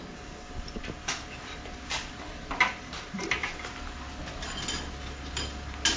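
Hammering on a building site: a few scattered knocks, the first the loudest, over a low steady rumble that grows louder in the second half.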